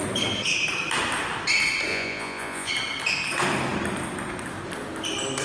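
Table tennis rally: the ball clicking sharply off the bats and the table, with short high squeaks from the players' shoes on the hall floor.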